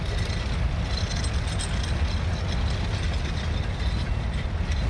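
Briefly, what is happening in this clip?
Freight cars, open-top gondolas and a covered hopper, rolling slowly past: a steady rumble of steel wheels on the rails.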